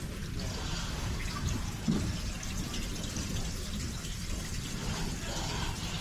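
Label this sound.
room tone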